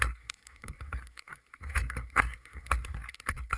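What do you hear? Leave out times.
Rapid, irregular buffeting of wind and powder snow on the camera's microphone while a snowmobile ploughs through deep snow, with heavy low rumble under the gusts and no clear engine note.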